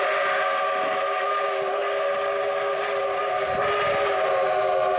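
Steam locomotive No. 3025's chime whistle sounding one long, steady blast, several notes at once in a chord.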